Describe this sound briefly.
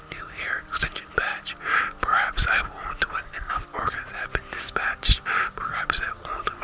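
A person whispering steadily, with many short sharp clicks scattered through it.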